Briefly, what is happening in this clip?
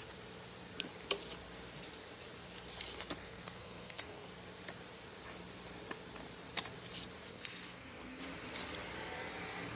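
A house cricket singing a steady, high-pitched trill that breaks off briefly a few times, with faint clicks from trading cards in plastic holders being handled.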